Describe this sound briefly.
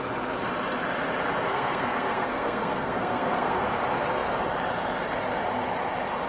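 A vehicle passing by.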